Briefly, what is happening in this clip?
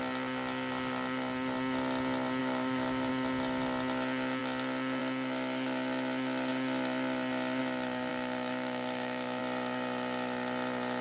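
MVVS 8cc (.49) two-stroke glow engine running steadily on a test stand, turning a 13-inch Zinger propeller through a homemade muffler. It is running rich in the four-stroking break that stunt engines are set to, at around 7,300 to 7,700 rpm.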